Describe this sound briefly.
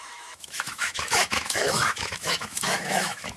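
A dog barking repeatedly in short, sharp barks.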